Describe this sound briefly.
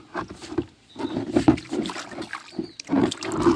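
Water sloshing around a plastic basin and splashing out as the basin is tipped into a small cement pond, in irregular bursts.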